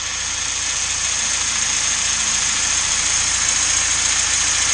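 UAZ Patriot engine idling steadily with the bonnet open, still cold and warming up.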